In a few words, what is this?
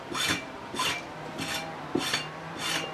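metal scraping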